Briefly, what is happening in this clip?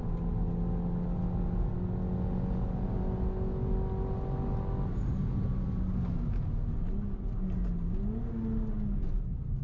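Renault Megane RS Trophy's 1.8-litre turbocharged four-cylinder engine heard from inside the cabin under hard driving.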